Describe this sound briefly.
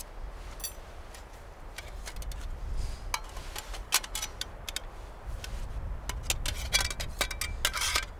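Firebox folding metal camp stove being unfolded and put together by hand: its hinged panels clink, click and scrape.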